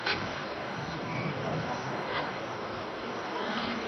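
Busy city street ambience: traffic noise and the chatter of passers-by, with a brief car horn toot near the start.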